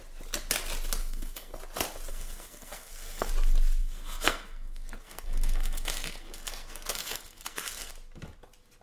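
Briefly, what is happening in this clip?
Foil wrappers of Panini Prizm football card packs crinkling and tearing as they are handled and opened.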